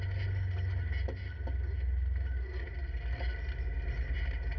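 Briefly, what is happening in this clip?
Polaris RZR 1000's parallel-twin engine heard from inside the open cab, revving up and dropping back again and again as the side-by-side picks its way over a rocky wash. A steady high whine runs over the engine note.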